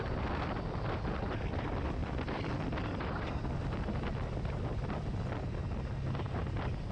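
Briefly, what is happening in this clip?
Benelli TNT 25's 249 cc single-cylinder engine running under way, with heavy wind noise buffeting the microphone.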